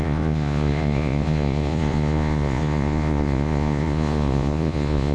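Motor vehicle engine running steadily while driving, a loud constant drone with road noise.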